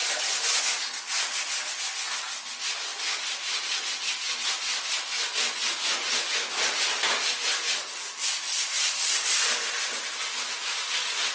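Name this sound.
hand sanding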